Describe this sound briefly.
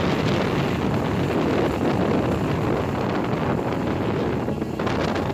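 Wind rushing and buffeting against the microphone of a camera carried along in a moving vehicle, a loud steady rush with a low rumble underneath.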